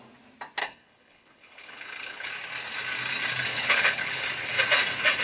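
Bandsaw mill head travelling along its track, a faint mechanical rattling and whirring with a low hum that starts about one and a half seconds in, after two light clicks.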